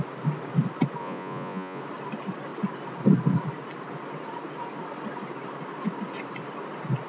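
Steady buzzing hiss from the recording's microphone, with a few short clicks from computer keyboard and mouse use and a couple of brief low murmurs about three seconds in.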